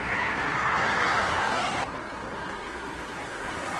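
Traffic noise from a vehicle passing on a road: a loud swell of tyre and engine noise for about two seconds that cuts off suddenly, leaving a quieter steady roadside hum.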